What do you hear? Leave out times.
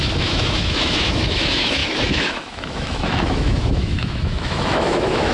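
Wind buffeting the microphone of a skier moving downhill.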